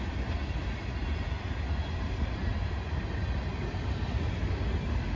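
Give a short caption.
Florida East Coast Railway freight cars (open hoppers, gondolas and a covered hopper) rolling past at speed: a steady, loud rumble of steel wheels on rail.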